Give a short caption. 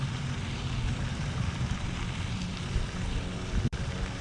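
Steady wind buffeting the microphone, a low rumble.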